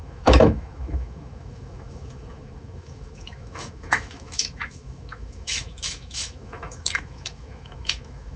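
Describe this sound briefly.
Small clicks and taps of glass perfume bottles and their caps being handled.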